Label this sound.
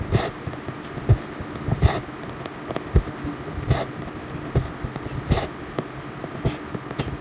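sewing needle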